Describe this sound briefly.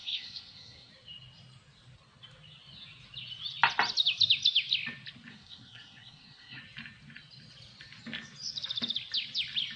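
Birds singing.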